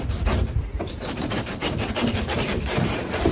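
Knife cutting along a zander's spine while filleting, scraping and crunching through the rib bones in a rapid, irregular run of small clicks.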